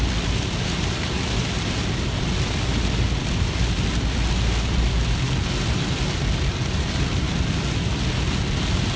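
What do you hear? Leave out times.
Heavy rain falling on a car's roof and windshield, heard from inside the cabin, over a steady low drone of road and engine noise while driving.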